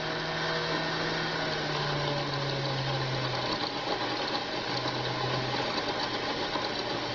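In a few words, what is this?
lathe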